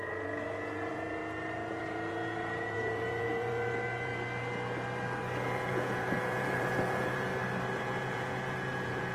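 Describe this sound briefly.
Elco 48-volt electric outboard motor running up to speed under load.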